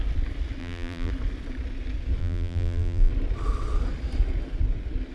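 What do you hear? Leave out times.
Intense Tracer mountain bike riding a dirt trail: a steady low rumble of wind and tyre noise.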